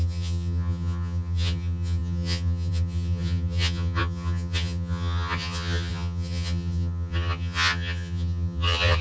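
Seal puller tool prying and scraping at the old greasy oil seal inside a truck's front wheel hub: repeated short metal scrapes and clicks, irregular, with a louder cluster near the end.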